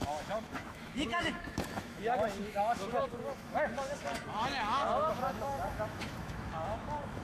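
Men's voices calling and shouting across a football pitch during play, with a sharp knock about one and a half seconds in.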